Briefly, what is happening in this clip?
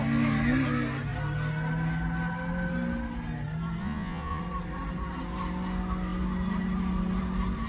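Car engine, heard from inside the cabin, held at high revs through a drift with tire squeal.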